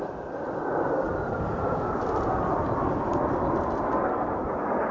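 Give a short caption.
Formation of Kawasaki T-4 jet trainers passing overhead: a steady jet roar with an engine whine that falls slowly in pitch as they go by.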